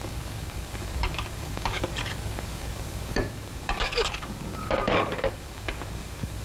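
Clinks and scrapes of a frying pan and metal utensil as a steak is slid onto a plate, then the pan set down on a metal serving trolley, among clinks of a knife and fork on a plate. The loudest clatter comes about four and a half seconds in.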